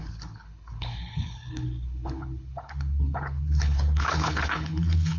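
Glossy yearbook pages being handled and turned: a few light taps and clicks, then a louder rustling swish of paper about four seconds in, over a low steady hum.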